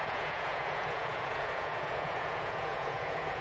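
Steady ballpark crowd noise, a continuous roar without distinct claps, as the crowd reacts to a grand slam home run.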